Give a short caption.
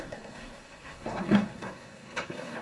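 Handling noise: a compact soundbar being set down and shifted on a cardboard box and its cable handled, giving a series of irregular knocks and thumps.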